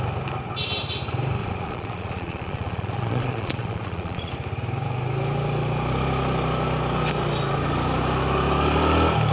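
Motorcycle engine running as the bike turns around and pulls away. Its note rises and grows steadily louder from about halfway through as it speeds up.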